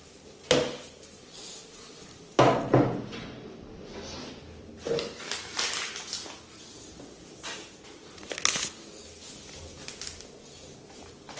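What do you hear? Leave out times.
Scattered knocks and clatters of goods and packaging being handled.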